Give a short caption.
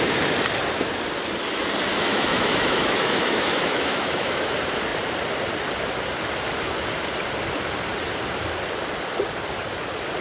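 Sea surf breaking and washing on the shore.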